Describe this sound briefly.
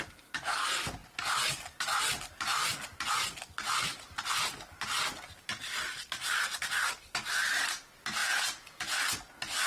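Plastic scraper rubbed in repeated strokes over the transfer paper of a vinyl stencil on a wooden board, burnishing it down to push out the air bubbles.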